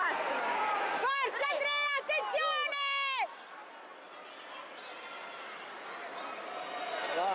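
Several loud, high-pitched shouts between about one and three seconds in, the last one held longest. A lower, steady murmur of the crowd follows, and voices rise again near the end.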